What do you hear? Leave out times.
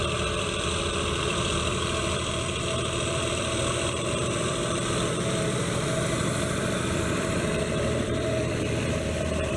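Schlüter Profi Trac 3500 TVL's turbocharged 320 hp MAN diesel engine running, heard from the cab.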